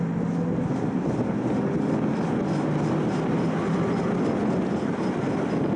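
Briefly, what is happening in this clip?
Tram running along its tracks, heard from on board.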